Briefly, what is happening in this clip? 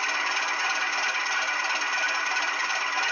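Class 37 diesel locomotive engine sound from a model locomotive, running steadily.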